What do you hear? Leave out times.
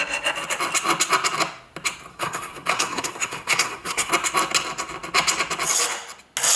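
Small rotary tool with a conical abrasive stone grinding rust off a steel buckle tongue.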